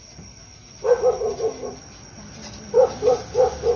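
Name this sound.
animal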